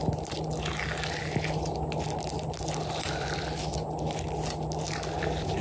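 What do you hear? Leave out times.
Hands stretching, folding and squeezing clear green slime, which gives off sticky crackles and small wet pops all through.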